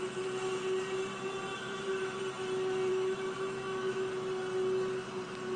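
Double-stack intermodal freight train rolling slowly past, its wheels giving a steady high-pitched squeal over the rumble of the cars.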